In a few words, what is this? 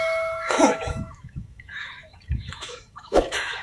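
water splashing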